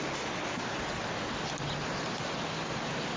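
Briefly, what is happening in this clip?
Steady outdoor noise of flowing canal water and distant traffic.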